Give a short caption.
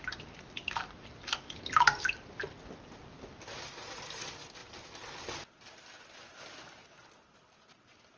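Tap water running and splashing into a glass bowl of black locust blossoms in a stainless steel sink, with drips and a hand swishing the flowers through the water to rinse them. The water sound stops and starts abruptly several times.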